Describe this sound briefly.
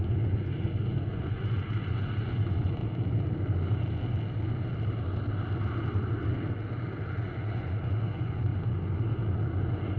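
F-16 Fighting Falcon's single jet engine running at high power as it takes off and climbs away.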